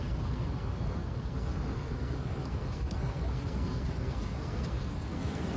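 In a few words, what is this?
screwdriver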